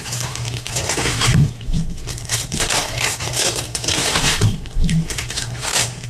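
Foil wrapper of a trading-card pack crinkling and tearing as hands open it and pull the cards out, in irregular rustles and crackles, the loudest a little over one and a half seconds in.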